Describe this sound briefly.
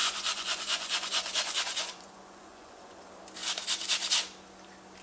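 Half an onion being grated on a flat metal hand grater.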